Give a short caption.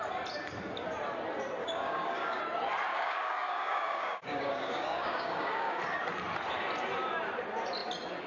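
Basketball game sound in a gymnasium: crowd voices and a ball bouncing on the hardwood.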